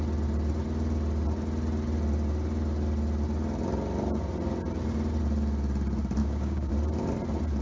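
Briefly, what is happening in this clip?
Suzuki GS550 air-cooled inline-four engine running.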